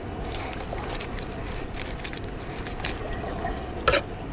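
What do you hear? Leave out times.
Knife cutting along a mullet snapper's heavily scaled skin and flesh: faint, scattered crackly ticks and wet squishes.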